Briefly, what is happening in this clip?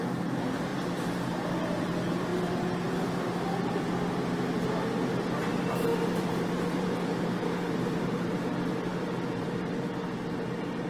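Running noise heard inside a Seoul subway electric train car: a steady hum under a rushing noise.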